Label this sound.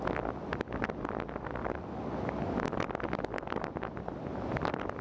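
wind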